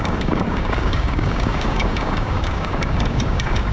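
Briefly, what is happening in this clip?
Wind rushing over the microphone during a downhill run on a groomed ski slope, mixed with the scrape of edges sliding over packed snow.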